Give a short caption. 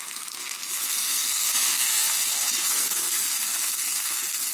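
Steady sizzling hiss from hot cooking on the grill.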